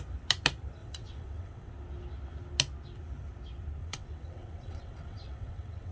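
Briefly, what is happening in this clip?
Scattered light clicks and taps of a plastic cutter being handled and set in place on rolled-out clay.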